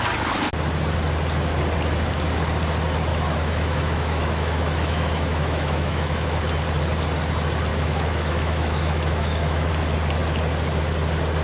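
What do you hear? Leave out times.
Heavy rain falling on a flooded street.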